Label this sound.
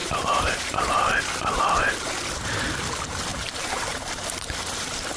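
water gurgle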